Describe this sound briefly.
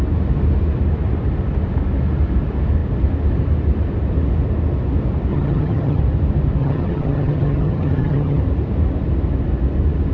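Steady low rumble of a moving car heard from inside the cabin: tyre and engine noise.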